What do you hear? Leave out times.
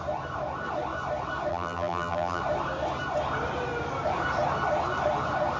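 Emergency vehicle siren sounding in a fast, repeated up-and-down yelp, over a steady low rumble.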